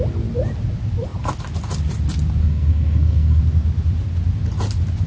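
Bobwhite quail scratching and kicking in dry hay bedding: two bursts of light rustling clicks, about a second in and again near the end, over a faint low hum.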